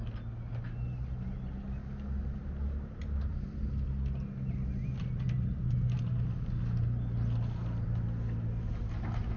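A boat's engine running steadily at low speed, a low even hum, with a few light clicks over it.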